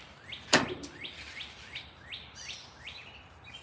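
A songbird singing a run of short down-slurred whistled notes, about three a second, over faint outdoor background. A single sharp knock, the loudest sound, comes just under a second in.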